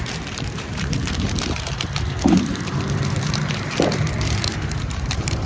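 Vehicle fire and burning roadside brush crackling, a dense run of small ticks over a low steady rumble. Two sharp pops stand out: the loudest about two and a half seconds in, and another about a second and a half later.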